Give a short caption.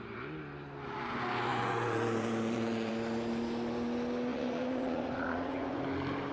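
A succession of ordinary road cars, among them a small city car, a hot hatchback and a small Ford Transit Connect van, driven flat out through the corners of a racetrack: engines revving high and rising in pitch as they pass, with wavering tyre squeal.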